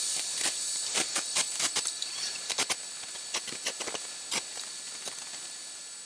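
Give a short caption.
Stick (arc) welding on steel wire mesh: the electrode arc sizzles with a steady hiss, broken by frequent irregular sharp crackles and pops.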